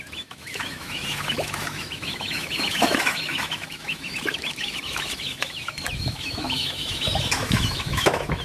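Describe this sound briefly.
A brood of ducklings peeping continuously, with splashing and wing-flapping as they land in and swim about a tub of water.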